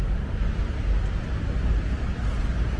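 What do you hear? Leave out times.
Steady low rumble of road traffic.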